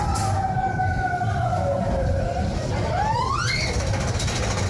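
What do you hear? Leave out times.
Big Thunder Mountain Railroad mine train roller coaster running with a low rumble. Long high wailing tones glide slowly downward.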